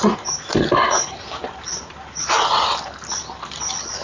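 Close mouth and hand noises of eating rice and curry by hand from a steel plate, with a few louder sudden sounds about a second in and a longer one past the middle. A short high-pitched note repeats about every half second in the background.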